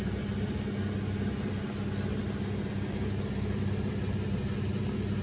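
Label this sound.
fan motor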